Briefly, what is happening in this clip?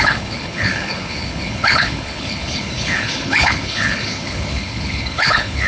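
Sri Lanka junglefowl hen calling.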